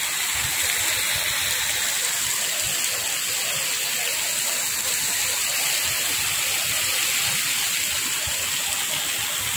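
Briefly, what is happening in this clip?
Steady rushing hiss of a high waterfall plunging into a gorge, heard from the cliff top, with a few faint clicks.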